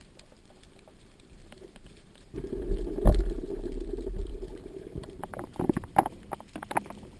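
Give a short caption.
Underwater sound picked up by a camera on a speargun during a breath-hold spearfishing dive: irregular clicks and knocks throughout.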